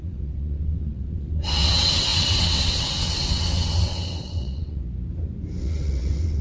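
A woman breathing hard through her mouth in time with a Pilates exercise. About one and a half seconds in there is a long, hissing exhale of about three seconds as the legs draw back. A softer, short inhale follows near the end.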